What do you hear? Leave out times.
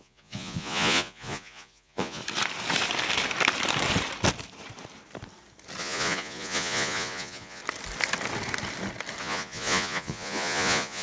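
Plastic bags and bubble wrap crinkling and rustling as packing material is handled and pulled out of a box.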